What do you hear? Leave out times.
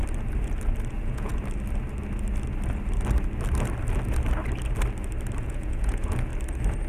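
Car running slowly along a wet, rough road, heard from inside the cabin: a steady low engine and road rumble with tyre noise on the wet surface, and scattered knocks and clicks over the bumps.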